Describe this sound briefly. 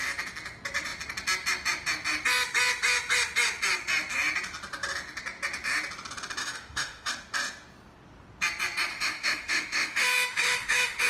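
A Billy Starks wooden duck call blown in a calling routine. It gives runs of rapid quacks that step down in pitch, broken by short pauses for breath.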